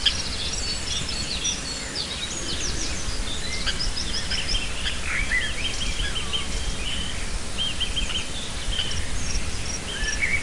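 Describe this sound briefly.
A chorus of birds calling: many quick, repeated chirps and ticks, with scattered short whistled calls that rise and fall in pitch.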